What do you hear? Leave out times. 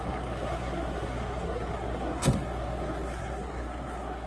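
Peterbilt 389 semi truck's diesel engine idling steadily.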